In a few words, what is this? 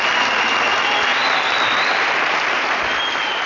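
applause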